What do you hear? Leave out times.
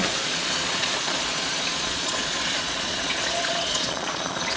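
Water pouring steadily from a steel tumbler into a large aluminium pot of chicken curry, splashing into the thick gravy. This is the water added so the country chicken can boil for half an hour.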